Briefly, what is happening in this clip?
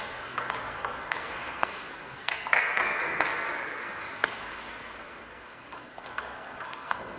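Many short, sharp clicks and knocks at irregular intervals over a steady background murmur.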